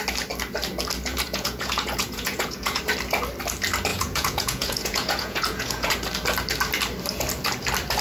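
Small plastic bottle of hand sanitizer thinned with water being shaken hard by hand: quick, irregular clicking and sloshing that goes on throughout.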